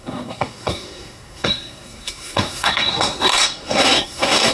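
Welded steel tool holder of box section and plate being handled on a metal bench top: a series of sharp metal clinks and knocks with a faint ring, coming faster in the second half.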